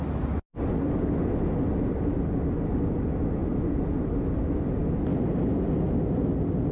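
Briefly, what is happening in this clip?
Steady cabin noise of an Airbus A321 in flight, a rushing of engines and airflow heavy in the low end.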